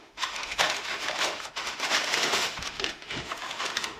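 Brown kraft packing paper crinkling and rustling in irregular bursts as it is pulled away by hand.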